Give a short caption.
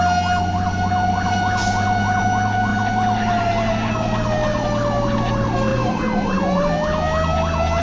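Fire truck siren wailing, its pitch slowly rising and falling with two long dips.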